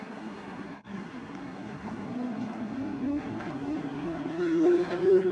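Inside a Kintetsu limited express carriage as the train pulls away: the electric traction motors whine, rising steadily in pitch as the train gathers speed, over the rumble of the running gear. The sound drops out briefly about a second in.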